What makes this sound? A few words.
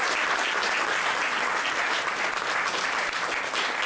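applause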